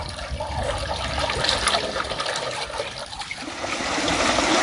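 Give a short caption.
Tomato pulp poured from a plastic bucket into a wide metal pan, a soft trickle.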